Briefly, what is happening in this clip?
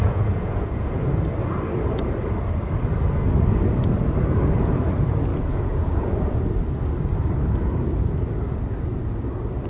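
Ryanair Boeing 737's twin jet engines at climb power as the airliner climbs away after takeoff: a high engine whine slowly falling in pitch over a heavy rumble.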